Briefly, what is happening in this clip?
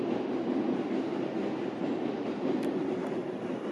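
A train moving along the track.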